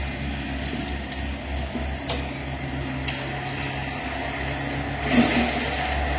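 Steady low background hum, with a single sharp click a little over two seconds in and a brief handling noise about five seconds in.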